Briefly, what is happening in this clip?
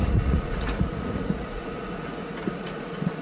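Hands working plastic water-maker filter housings and pipe fittings.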